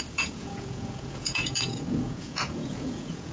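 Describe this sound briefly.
Metal spoon clinking and scraping against a ceramic bowl while tossing a salad of chopped tomatoes and onions: irregular sharp taps, often several in quick succession.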